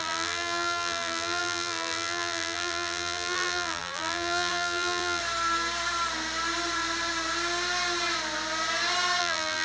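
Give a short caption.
ROA Parkour 280 racing quadcopter hovering, its motors and propellers whining as a stack of tones that waver up and down with the throttle.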